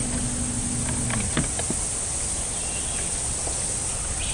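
Insects droning steadily in a high-pitched, pulsing chorus, with a low steady hum through the first second or so and a few faint clicks just after it.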